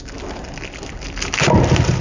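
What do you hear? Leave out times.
Handling noise as a plastic-and-cable speaker set is moved about on a table.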